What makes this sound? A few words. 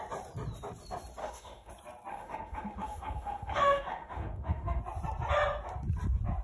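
poultry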